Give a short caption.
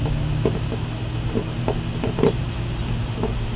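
Scattered light clicks and ticks of a screwdriver turning a screw out of a paddle board's centre fin box, at irregular intervals over a steady low hum.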